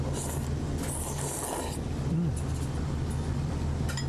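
Ramen noodles being slurped: two slurps in the first two seconds, the second longer, over a steady low hum.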